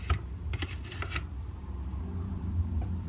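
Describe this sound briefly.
Light clicks, taps and scrapes of sandwich-making by hand: bread slices set on a wooden plate and a plastic squeeze bottle handled over them.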